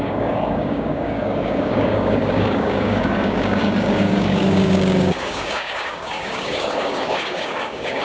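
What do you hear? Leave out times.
Radial engines of two North American T-28 Trojan propeller planes droning past overhead in formation, with a steady multi-tone hum, until an abrupt cut to broad rushing engine noise.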